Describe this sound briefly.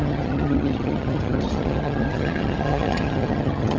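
Indoor shopping-mall background noise: a steady low rumble.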